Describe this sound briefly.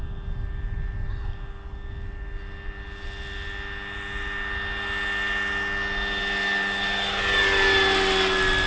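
Giant-scale radio-controlled AH-1Z Cobra model helicopter in flight, its rotors and drive giving a steady whine with several held tones.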